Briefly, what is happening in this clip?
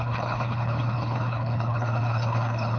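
Heavy earthmoving machinery's diesel engine running steadily.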